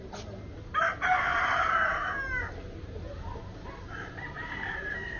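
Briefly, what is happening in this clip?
Rooster crowing.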